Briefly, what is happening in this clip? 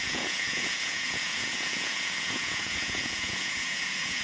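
Band saw running with a steady whine while its blade cuts through a wooden block, with short irregular surges of cutting noise as the wood is fed and turned.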